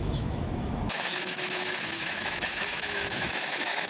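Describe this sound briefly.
Stick-welding arc crackling steadily as a 6010 electrode lays a root pass on a steel pipe joint, the sound changing at several cuts.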